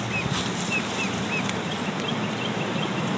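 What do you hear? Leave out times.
A lone duckling peeping.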